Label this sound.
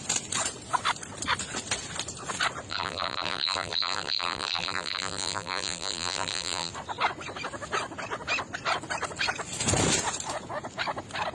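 partridge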